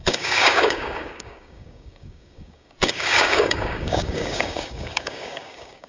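Two gunshots about two and a half seconds apart, each followed by about a second of fading echo.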